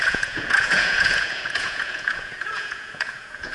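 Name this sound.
inline skates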